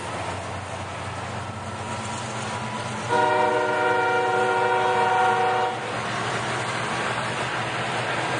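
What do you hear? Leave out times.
BNSF diesel freight locomotive's air horn sounding for the crossing as it comes in.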